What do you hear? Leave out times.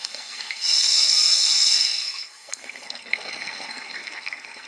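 A scuba diver breathing underwater through a regulator.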